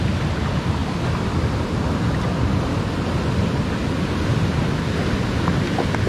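Steady rushing noise of flowing water, with a few small splashes near the end as a hooked trout thrashes at the surface.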